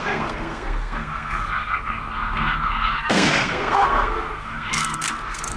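Two musket shots, one right at the start and one about three and a half seconds later, each a sharp loud crack that rings off, with birds calling in between.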